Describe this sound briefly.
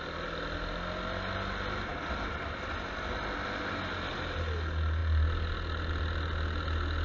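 Go-kart engine running as the kart laps the track, its pitch rising and falling over and over as the driver comes off and back on the throttle through the corners. It is heard from a camera mounted on the kart.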